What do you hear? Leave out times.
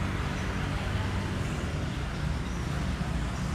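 Road traffic.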